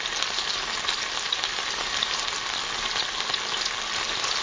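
Chicken thigh sizzling in oil and its dark soy-based marinade in a nonstick frying pan: a steady, dense crackle of small pops as the glaze bubbles.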